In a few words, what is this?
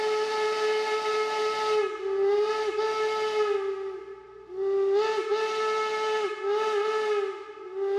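steam whistle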